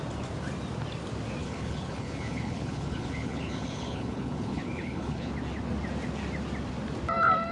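Outdoor ambience: a steady rushing noise with faint, scattered bird chirps, then near the end a loud, drawn-out cry that drops in pitch.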